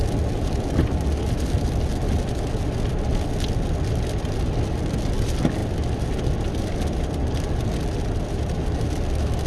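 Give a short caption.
Steady road and engine noise inside a car's cabin while driving: a constant low rumble of tyres and engine with no sudden events.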